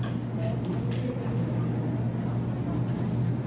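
A steady, loud low hum, with faint background voices and two short clicks, about half a second and just over half a second in.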